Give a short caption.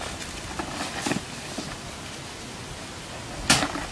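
Dry sticks and leaf litter crackling and snapping as someone moves about in brush, with a few low knocks early on.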